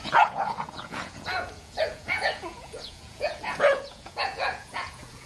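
A small dog barking and yelping in alarm at a stuffed toy tiger thrust at it, about a dozen sharp, high calls in quick succession. The sound stops abruptly near the end.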